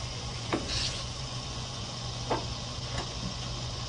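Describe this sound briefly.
Gas grill with its burners lit, hissing steadily, as a rotisserie spit loaded with Cornish hens starts turning.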